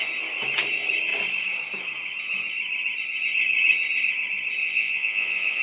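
House burglar alarm siren sounding a steady, continuous high-pitched tone, set off and left ringing.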